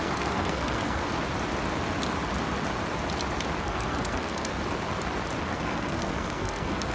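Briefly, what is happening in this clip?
Heavy, steady hurricane rain falling on the marina water and pattering on the yacht's canvas canopy, with many small drop ticks.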